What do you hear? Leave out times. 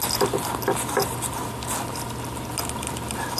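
Seven-week-old gray kitten making short growly 'talking' calls while eating from a tin of cat food.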